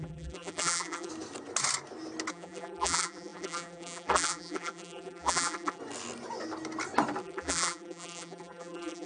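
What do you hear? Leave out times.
Loaded barbell and iron plates in use during a heavy deadlift set, giving irregular sharp metallic clicks, knocks and rattles.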